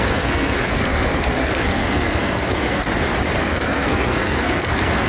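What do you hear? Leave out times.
Steady rain falling: an even hiss with scattered sharp drop ticks.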